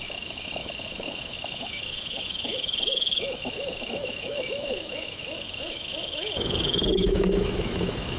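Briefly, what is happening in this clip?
Night insects chirping in a steady, evenly repeating pattern, with a few faint knocks and rustles from the foraging wild boar.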